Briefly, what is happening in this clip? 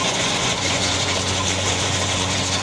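Kubota DC-70 rice combine harvester running while cutting rice: a steady diesel engine hum with a wide mix of machinery noise over it. The sound shifts abruptly several times.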